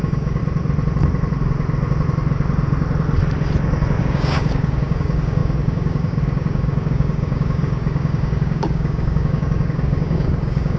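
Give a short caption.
Gilera Runner SP scooter engine idling steadily while stopped.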